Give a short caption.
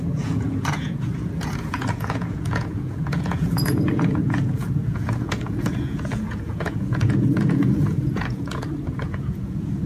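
German Shepherd dog knocking about, pushing and mouthing an empty 5-gallon plastic bucket: irregular plastic knocks and scrapes, with the bucket's wire handle rattling.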